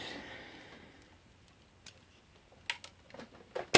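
Mostly quiet, with a faint hiss that fades over the first second, then a few small clicks in the second half and a sharper click at the very end.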